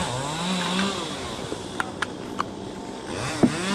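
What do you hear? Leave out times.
A small motor running steadily.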